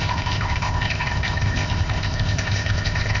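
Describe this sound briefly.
Water from a garden hose spray nozzle running into a terracotta olla irrigation pot buried in the soil, filling it.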